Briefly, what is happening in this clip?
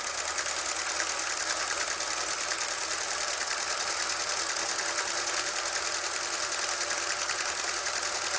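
Sewing machine running steadily at speed, stitching free-motion quilting.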